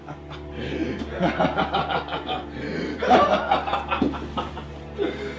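A man laughing heartily in repeated bursts of chuckling, building about half a second in, loudest around the middle and then trailing off, over a low steady drone.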